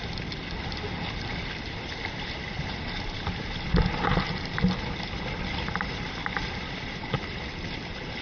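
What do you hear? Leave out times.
Water washing along the hulls of a Hobie Cat catamaran under sail.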